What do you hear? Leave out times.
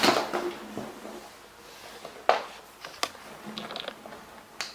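Cat scrambling inside a fabric play tunnel, the tunnel's nylon rustling and crinkling.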